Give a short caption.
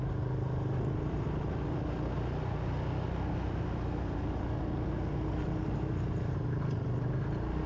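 ATV engine running steadily while riding a dirt trail, its note rising and falling a little with the throttle.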